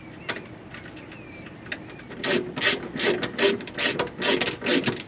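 A lock nut being threaded onto a trailer leaf-spring bolt: a few light clicks, then from about halfway a rhythmic run of short rasping, ratcheting strokes, about three or four a second.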